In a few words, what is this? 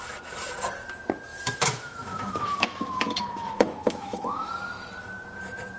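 hand sanding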